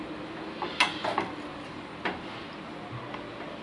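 A metal serving spoon tapping lightly against the cooking pan and a plate while curry is ladled out: one sharper click about a second in, two smaller ones just after, and another a little past two seconds.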